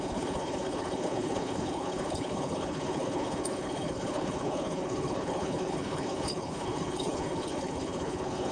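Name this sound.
motor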